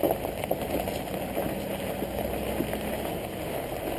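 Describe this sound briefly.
Hummer H3T Alpha's V8 running low as the truck crawls over a rocky gravel trail, its tyres crunching and stones clicking and popping under them.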